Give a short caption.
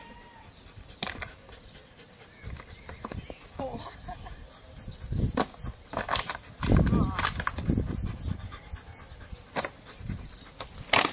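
An insect chirping in a steady, rapid, high-pitched pulse, over scattered short clicks and knocks.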